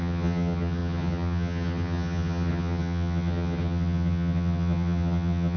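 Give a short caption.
Interior sound of a Mercedes-Benz OC500LE city bus on the move: its 12-litre OM457hLA diesel engine and ZF 6HP592C automatic gearbox give a steady low rumble.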